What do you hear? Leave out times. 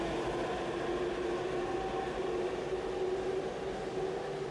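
Tokyu 5080 series electric train's Toshiba IEGT VVVF inverter whining as it pulls away, several tones climbing steadily in pitch as the train accelerates, over the rumble of the running train.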